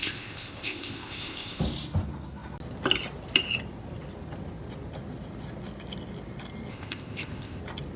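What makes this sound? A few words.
surf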